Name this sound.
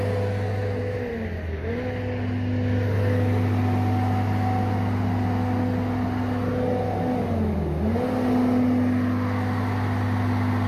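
loader engine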